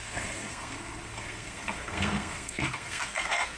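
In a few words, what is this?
dishes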